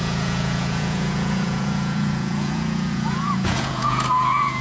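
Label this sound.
lawn mower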